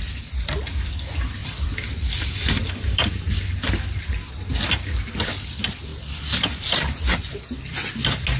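Split bamboo strips and stakes knocking and clacking together as they are handled, in irregular sharp clicks and taps, a few of them louder knocks.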